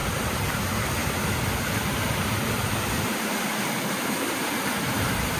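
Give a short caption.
Waterfall in heavy flood flow, a steady rushing roar of falling water.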